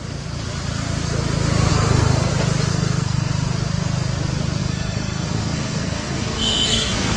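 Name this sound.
vehicle engine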